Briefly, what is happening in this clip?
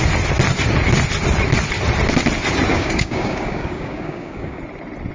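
Aerial firework shells bursting.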